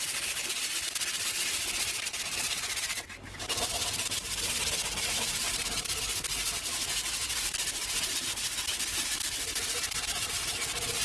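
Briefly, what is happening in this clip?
Hand sanding of a wooden tool handle with a sheet of sandpaper: a steady scratchy rasp of abrasive rubbing back and forth along the wood.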